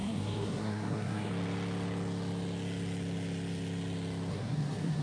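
Snowcat engine running steadily while the machine travels over snow, a loud low drone that holds one pitch.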